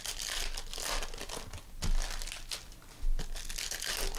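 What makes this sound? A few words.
card pack wrapper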